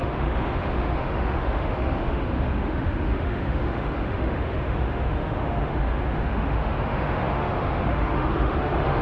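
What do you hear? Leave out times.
Airbus A340-600's four Rolls-Royce Trent 500 jet engines running: a steady, deep rumble that grows slowly louder.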